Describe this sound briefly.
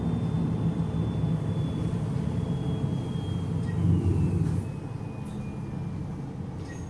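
The MAN NG313 articulated bus's horizontal six-cylinder turbo diesel (D2866) running, heard from inside the passenger cabin, with a faint high whine that slowly falls in pitch.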